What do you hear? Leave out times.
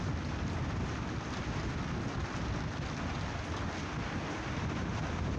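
Strong cyclone wind and heavy rain, the wind buffeting the phone's microphone; a loud, steady noise with no let-up.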